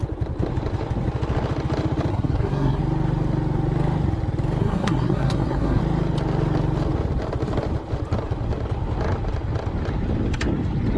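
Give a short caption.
Small motorbike engine running at low speed as it is ridden slowly over a bumpy dirt track and brought to a stop.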